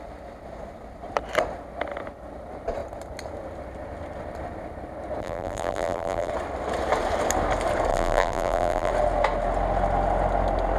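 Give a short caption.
Lifted Jeep Cherokee on huge mud tyres, its engine running as it drives through snowy brush. It grows louder as it nears and revs up with a rising pitch, with a few sharp cracks early on. After a sudden cut, the steadier engine of a UAZ-469 runs.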